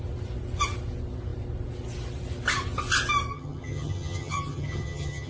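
Pungsan puppy giving a few short, sharp yips while playing with a toy, the loudest two close together around the middle, over a steady low hum.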